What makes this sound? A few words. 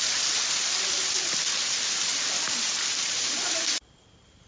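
waterfall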